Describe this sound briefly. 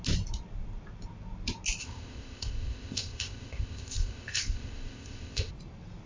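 Scattered small clicks and taps of hand tools and parts being handled on a Samsung Galaxy A52s 5G smartphone during a screen repair.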